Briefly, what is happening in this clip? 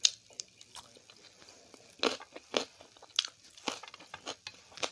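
Close-miked chewing of a mouthful of rice and cooked greens eaten by hand: an irregular run of many short crunches and clicks.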